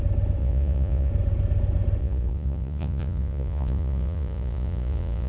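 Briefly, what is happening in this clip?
Touring motorcycle engine idling close by with a low, lumpy pulse.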